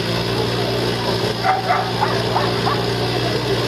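Whippets barking and yelping in short, sharp yips, a quick run of them about halfway through, over a steady low hum.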